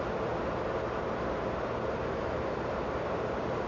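Steady low machinery hum and hiss of an engine room, even throughout with no distinct events.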